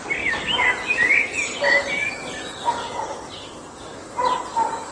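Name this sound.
bees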